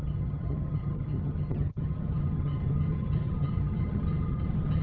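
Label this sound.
diesel locomotive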